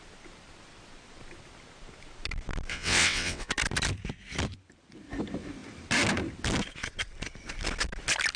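Loud scraping and rubbing noise from the action camera being handled and covered, in rough, clipping bursts. It starts after a couple of seconds of steady wind and water hiss.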